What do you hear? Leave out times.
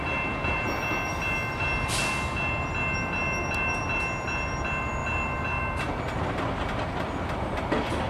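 EMD SD38-3 diesel road switcher moving a cut of covered hoppers, its engine and rolling cars making a steady rumble.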